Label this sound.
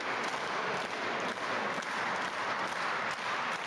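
crowd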